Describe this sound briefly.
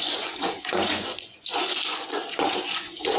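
A hand kneading thick, wet spiced batter in a stainless steel bowl: irregular wet squelches and slaps, with fingers now and then scraping against the metal.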